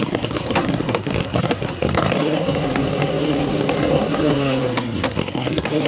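Custom motorcycle engine running through a short black megaphone-style exhaust after a jump start from a pickup's battery. It is revved up about two and a half seconds in, held for a couple of seconds, then drops back to idle.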